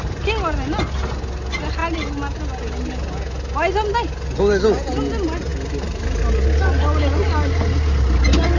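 An open safari jeep's engine idling, its low sound getting louder about six seconds in, under quiet murmured voices.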